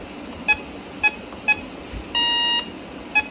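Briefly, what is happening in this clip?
RadioShack weather alert radio beeping at each button press while its alert menu is stepped through.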